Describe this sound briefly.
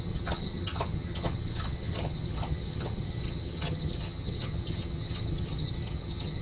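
Steady high-pitched chorus of night insects, with scattered faint clicks through it that fit an opossum crunching dry cat food close to the microphone.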